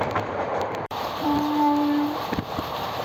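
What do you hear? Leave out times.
Indian Railways express train running at speed, heard on board: a steady rumble with the clatter of wheels on the rails.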